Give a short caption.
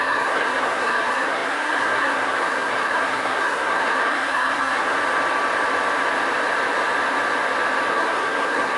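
CFM56 turbofan engines of an Airbus A320 heard from inside the cabin in flight: a steady drone and rushing noise with a constant high whine, in fast-forwarded playback.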